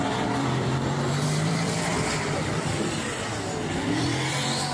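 Two drift cars' engines held at high revs, their pitch rising and falling as they slide, over a continuous rush of rear tyres spinning on asphalt.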